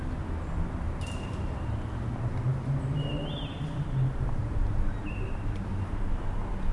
Bird singing on a quiet street during the lockdown.
Golden Horseshoe, Ontario, Canada, 16 May 2020, 15:30